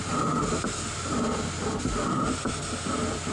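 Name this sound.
handling noise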